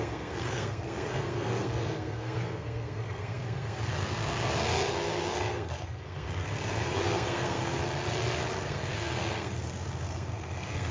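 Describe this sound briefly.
Several demolition derby trucks' engines revving hard again and again, their pitch climbing and dropping with each burst of throttle over a steady low rumble.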